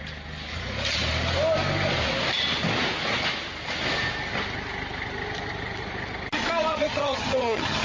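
A forklift's engine running, then stacked pallets of plastic bottles toppling and crashing to the floor, loudest in the first three seconds with a sharp impact about three seconds in. Near the end, people's raised voices.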